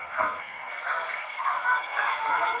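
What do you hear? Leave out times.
A flock of Canada geese honking, many calls overlapping without a break, as the birds fly in and land on the water.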